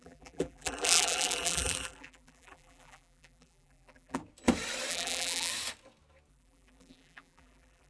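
Cordless drill-driver backing out the screws of a roof vent fan's trim ring: two short runs of about a second each, one about half a second in and one about four and a half seconds in. The second run starts right after a sharp knock, and small clicks and handling noises fall between the runs.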